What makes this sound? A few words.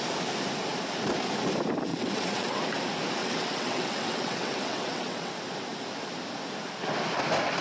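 ocean waves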